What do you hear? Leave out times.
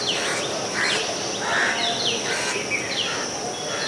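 Small birds chirping repeatedly, each call a short, quickly falling note, over a steady high insect drone.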